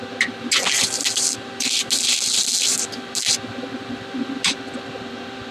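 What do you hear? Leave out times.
Stick-welding arc from a 3/32-inch Lincoln Excalibur 7018 electrode set at 88 amps, laying a tack weld.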